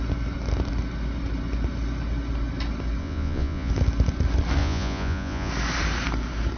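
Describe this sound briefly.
Steady low background hum.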